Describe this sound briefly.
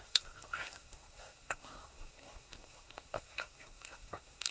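Crunchy bites into crispy croissant waffles (croffles) and chewing, with crackly crunches throughout and a few louder bites now and then.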